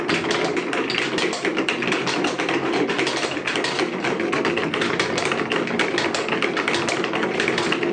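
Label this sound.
marble run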